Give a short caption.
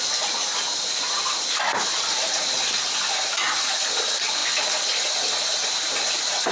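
Shimano Hollowtech II bottom bracket cups and a small metal pick handled by hand: scattered light metal clicks and taps, a dozen or so, over a steady hiss.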